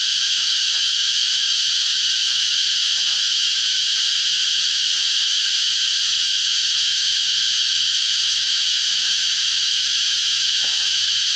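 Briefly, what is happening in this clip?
Steady, unbroken high-pitched chorus of calling wild animals, a continuous drone with no pauses or changes.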